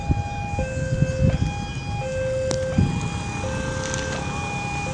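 Railway level-crossing warning alarm sounding a steady two-tone hi-lo pattern, each note held for under a second, signalling that a train is approaching. Low road and wind noise runs underneath, with a few sharp knocks.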